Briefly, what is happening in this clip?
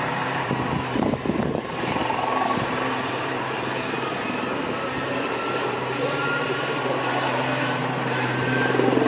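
A steady low mechanical drone.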